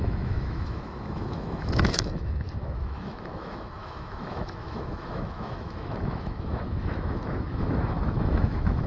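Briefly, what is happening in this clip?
Wind buffeting the microphone of a GoPro Hero 6 Black on a moving mountain bike, a steady rush with a deep rumble underneath.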